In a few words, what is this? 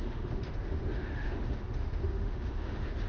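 bicycle ride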